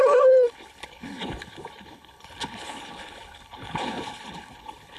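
A short, loud shout opens it, then a swimmer's arm strokes splashing in lake water, uneven and swelling about four seconds in.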